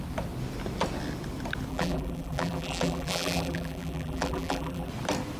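A string of light, sharp clicks about every half second, with one much louder rushing burst about three seconds in.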